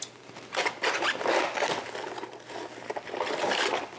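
Plastic cling wrap crinkling in irregular bursts of rustles and sharp crackles as it is pulled out and stretched over a stainless steel mixing bowl.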